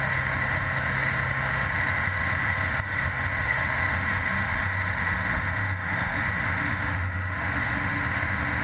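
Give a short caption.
Honda Gold Wing GL1800's flat-six engine running at a steady cruise, under a steady rush of wind and tyres on the wet road.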